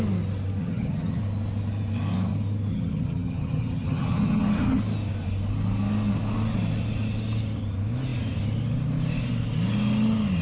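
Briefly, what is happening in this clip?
Formula offroad car's engine revving up and falling back again and again in short bursts, over a steady low hum.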